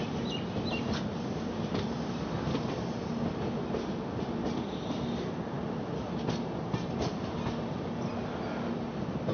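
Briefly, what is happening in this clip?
Express train running, heard from aboard one of its coaches: a steady rumble with a constant hum, and the wheels clicking irregularly over rail joints.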